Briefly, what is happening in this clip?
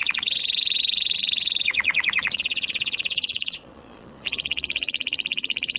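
Canary singing loudly in long phrases of fast trills and rolls, high-pitched, with short pauses between phrases and a held whistled note shortly before the last pause.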